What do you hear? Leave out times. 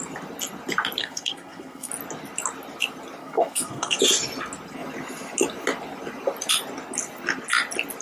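Close-up wet eating sounds: fruit jelly with grapes and pineapple being chewed and squished in the mouth, with a spoon scraping and tapping the plastic cup. The sound is a steady run of many short, sharp clicks and squelches.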